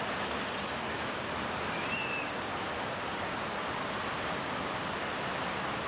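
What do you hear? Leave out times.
L&T Systems compact steel roller coaster with mine-train-styled cars running its circuit: a steady rushing rumble from the train on the track. A few short high squeals rise and fall over it.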